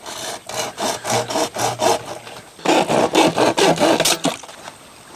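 Corrugated plastic land-drainage pipe rasping and rubbing against a pipe connector as it is worked on by hand. It comes as a run of rough strokes, several a second, louder in the last second and a half before stopping about four and a half seconds in.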